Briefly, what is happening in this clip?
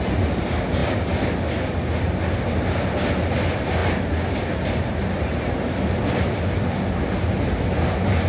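Two passenger trains passing each other on adjacent tracks, heard from the open doorway of one: a loud, steady rumble and rush of the passing coaches, with quick, irregular wheel clicks over the rail joints.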